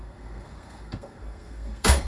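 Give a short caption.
A trailer's entry door being opened and closed.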